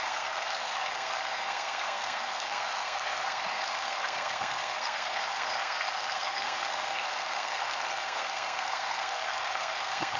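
Spray from a small solar-powered fountain pump falling back onto a pond's surface: a steady, continuous patter and splash of water, with a faint steady hum beneath it.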